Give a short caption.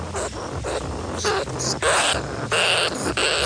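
A large rat moving about in a chicken-wire cage trap: a quick run of short, harsh bursts of noise.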